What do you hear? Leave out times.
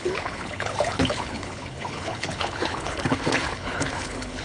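Lake water splashing and sloshing as a person moves through it, in irregular splashes.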